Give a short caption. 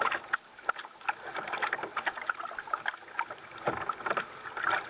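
Rushing whitewater of a class II rapid around an open canoe: a steady, dense splashing hiss made up of many small splashes.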